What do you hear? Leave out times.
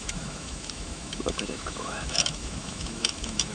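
A few light, sharp clicks scattered through a quiet stretch.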